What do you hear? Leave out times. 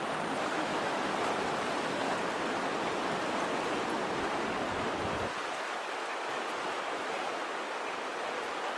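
Broad, choppy river current rushing steadily over a rocky bed: a continuous hiss of moving water.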